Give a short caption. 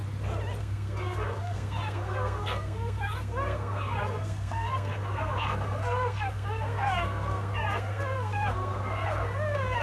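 Newborn Labrador Retriever puppy squeaking and whimpering almost continually in short rising and falling squeals, over a steady low hum.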